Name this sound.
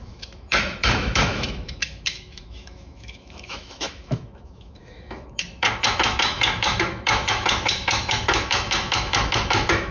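hammer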